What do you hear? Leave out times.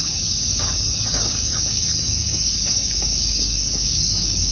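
Steady, high-pitched chorus of insects in the shrine's trees, with a low steady rumble underneath and a few faint taps.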